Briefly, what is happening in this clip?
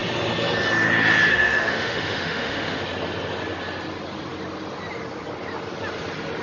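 Road traffic passing close by.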